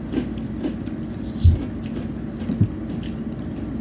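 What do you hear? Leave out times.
Fritos Honey BBQ Flavored Twists corn chips being bitten and chewed, in irregular crisp crunches.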